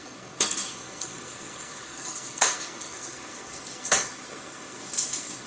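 Steel dishes clanking sharply against each other, four separate knocks spread through the washing-up, over a steady hiss.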